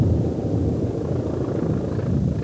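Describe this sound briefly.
Diesel-electric multiple unit train running past on curved track.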